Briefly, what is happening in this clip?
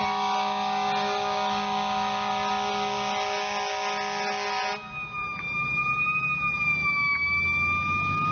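FDNY ladder truck responding, blasting its air horns in long steady chords while its siren winds down in pitch.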